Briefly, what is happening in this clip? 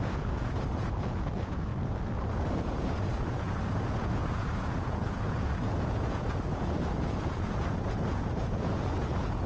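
Steady wind noise on the camera microphone of a car travelling at highway speed, about 115 to 120 km/h, mixed with tyre and road noise. It is a low, continuous noise with no breaks.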